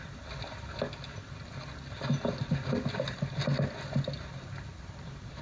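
Salsa Mukluk fat bike jolting over rocks on the trail: a quick cluster of knocks and rattles from about two to four seconds in, over a steady low rumble.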